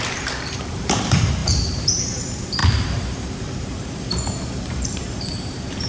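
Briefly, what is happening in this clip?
Basketball being dribbled on a hardwood gym floor: irregular bounces.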